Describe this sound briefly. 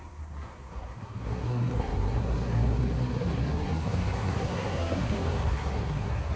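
Chicago 'L' rapid-transit train approaching on steel rails.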